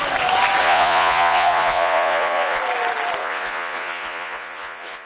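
Audience applauding, with a drawn-out voice calling out over it that falls in pitch. The applause fades away toward the end.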